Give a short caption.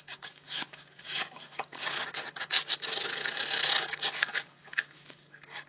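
Sandpaper rubbed by hand over the hardwood caddy.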